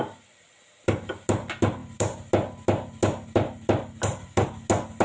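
Wooden pestle pounding green cardamom pods in a wooden mortar, crushing them to powder: a few knocks, a short pause of under a second, then a steady run of about three strikes a second.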